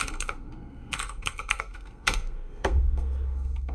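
Typing on a computer keyboard: two quick bursts of keystrokes, then a single harder key press a little after two seconds. A low steady hum comes in near the end.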